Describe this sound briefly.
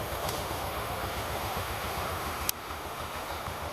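An engine running steadily, heard as a low, fast, even throb.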